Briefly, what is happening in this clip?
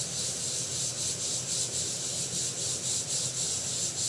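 Aluminium pressure cooker under pressure: steam sputters at the whistle weight in a steady, rapidly pulsing hiss.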